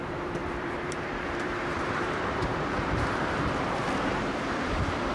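A JR 485-series electric train moving off slowly from a siding: a steady rumble of motors and wheels that builds louder from about a second in, with a steady hum underneath that fades out about halfway.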